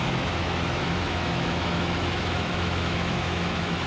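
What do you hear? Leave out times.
Sonalika DI-750 III tractor's diesel engine running steadily under load as it pulls a heavily loaded sand trolley through loose sand.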